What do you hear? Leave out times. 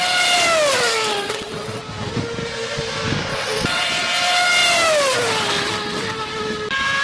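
A Renault Mégane Trophy race car's engine is heard at a distance with a lower, steadier note.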